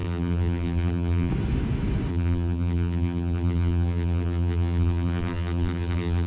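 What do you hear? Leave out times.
Boeing 737 airliner heard from inside the cabin: a steady, even low rumble of engines and airflow that neither rises nor falls.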